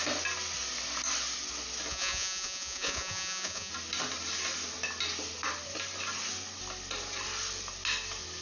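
Mutton, tomato and masala powders frying in an open stainless-steel pressure cooker, sizzling as they are sautéed. A wooden spatula stirs and scrapes against the metal pot with irregular clicks and knocks.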